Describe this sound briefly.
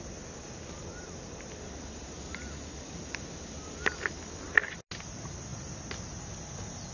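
Steady high-pitched drone of insects.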